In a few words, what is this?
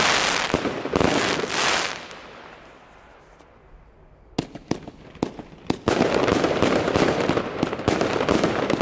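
firework battery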